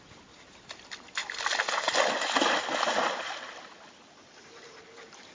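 A dog bounding into shallow lake water and splashing through it, starting about a second in and dying away about three seconds later.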